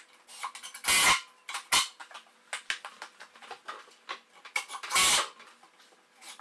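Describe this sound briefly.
A series of sharp knocks and clacks while working on an MDF shelving carcass.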